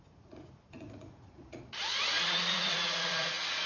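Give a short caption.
Milwaukee cordless drill boring into a steel table-saw leg.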